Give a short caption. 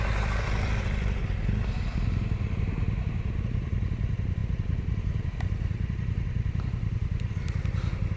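Adventure motorcycle engine running steadily while riding along a dirt track.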